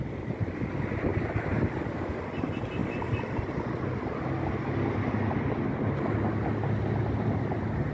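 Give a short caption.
Steady city road traffic noise, the mixed rumble of cars going by on a nearby street.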